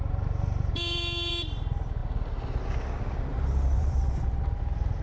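A vehicle horn honks twice over the steady low rumble of a Yamaha MT-15 motorcycle's single-cylinder engine: a loud blast of about half a second about a second in, then a shorter, fainter one near the end.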